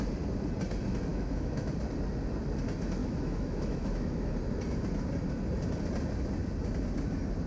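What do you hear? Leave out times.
Freight train cars rolling past, a steady loud noise of steel wheels running on rail: a long string of oil tank cars.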